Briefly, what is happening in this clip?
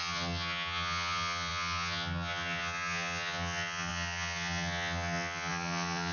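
Mega truck's engine revving hard over and over.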